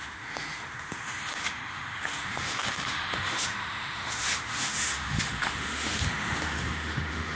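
Footsteps on a concrete path: a string of light, sharp steps and scuffs about every half second, with a few duller knocks near the end.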